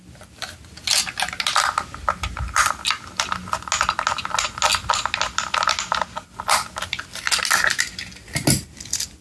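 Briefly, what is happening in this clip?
Hard plastic parts of a Plarail toy train car being handled and taken apart, with clicks, knocks and rattling scrapes.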